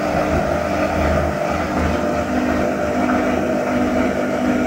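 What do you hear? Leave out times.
Hotpoint Ariston Aqualtis AQ83D 29 front-loading washing machine on its spin cycle, set to 800 rpm. It gives a steady motor whine over a low, pulsing rumble from the spinning drum.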